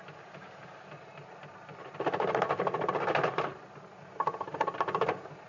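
Climax washing machine's wash motor running with a steady low hum, driving the pulsator through a freshly tightened belt. Twice, a loud rapid rattling as a hand presses against the spinning pulsator and the pulsator keeps turning: the belt no longer slips and the drive has its full power back.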